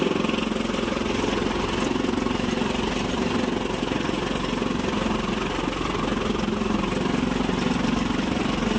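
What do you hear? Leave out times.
Tractor-powered chaff cutter running steadily under load as straw is fed in, the tractor engine's drone under the noise of the cutter and blower.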